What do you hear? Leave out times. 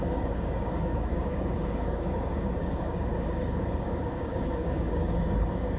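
Steady low rumble with an even hiss, the background noise of an outdoor street.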